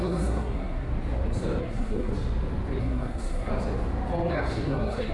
Nou Gallery - Artists forum
Art critic is to express their views, Sony Pcm d50+ Soundman OKM II